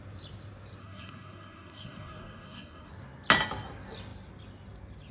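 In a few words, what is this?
bird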